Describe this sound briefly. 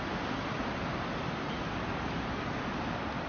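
Steady road traffic noise, an even hum of passing cars, while a tram approaches slowly on street track.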